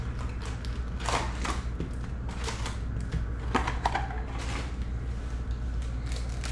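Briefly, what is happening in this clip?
Upper Deck Artifacts hockey card box being opened and its foil card packs torn open by hand: irregular crinkling and tearing of wrappers and cardboard, over a steady low hum.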